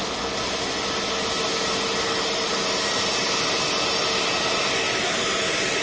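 Steady jet turbine whine over a loud rushing noise from aircraft on the apron, growing a little louder partway through.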